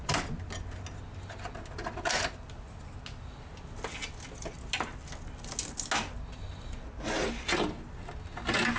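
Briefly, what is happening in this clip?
Power supply cables and plastic connectors being handled and plugged into a PC: scattered clicks, rattles and knocks.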